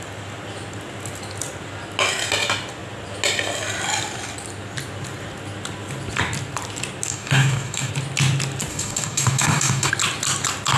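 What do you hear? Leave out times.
Metal spoon scraping and clinking against a plate and bowl as cooked chicken is pushed into beaten eggs.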